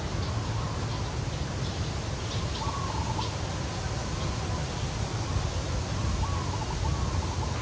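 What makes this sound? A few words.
bird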